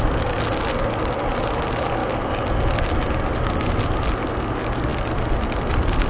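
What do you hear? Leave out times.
Boeing 777F's twin GE90 jet engines at taxi power as the freighter rolls slowly along the taxiway: a steady jet whine and rush.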